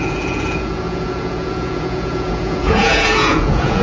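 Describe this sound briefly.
Haas CNC mill roughing 12L14 steel with a solid carbide end mill at high feed.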